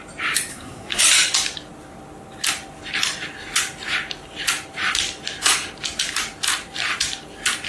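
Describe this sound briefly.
Small magnetic balls clicking and snapping together as hands join them into a flat sheet: many sharp, irregular clicks.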